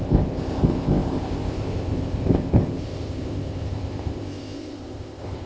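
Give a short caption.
A Tokyo Metro 05 series electric train pulls out past the platform. Its wheels knock over the rail joints in a run of clacks over a steady rumble, with a faint whine rising slightly in pitch.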